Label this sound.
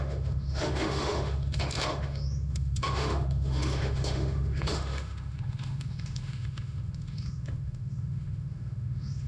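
cooking utensils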